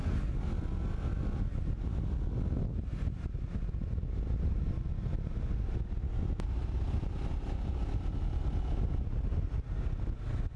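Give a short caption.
Kawasaki Ninja 650R's parallel-twin engine running under way, under heavy wind buffeting on the microphone.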